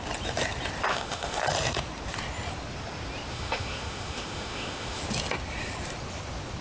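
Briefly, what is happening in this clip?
Kitchen knife cutting a green pepper on a wooden board: scattered sharp knocks as the blade goes through the pepper onto the wood.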